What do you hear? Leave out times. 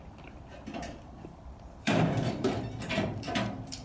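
Metallic clanks and knocks from steel car body panels and tools being handled.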